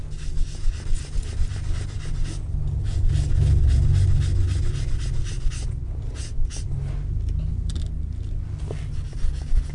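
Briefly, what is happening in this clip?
Foam brush rubbing Resolene acrylic finish in small circles over a dyed leather belt.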